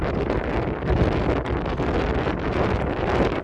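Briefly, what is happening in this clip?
Wind buffeting the microphone: a loud, gusty rumble that rises and falls unevenly.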